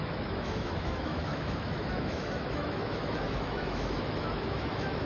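Fast-flowing river rushing over rocks through rapids: a steady, unbroken roar of water.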